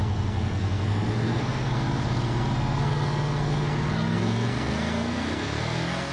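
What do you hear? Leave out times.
Loud V8 engines of a cammed Silverado pickup and a Charger R/T running hard in a street race, revving up and down in repeated pulls that rise and fall in pitch.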